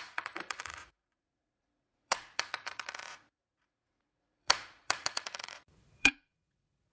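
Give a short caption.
Spent cartridge cases dropped one at a time. The first few land on tile and bounce, a quick run of clinks dying away with a high ring.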